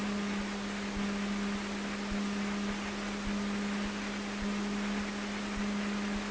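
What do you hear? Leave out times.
Steady hum of a Cessna 150 taxiing at about 1,000 RPM.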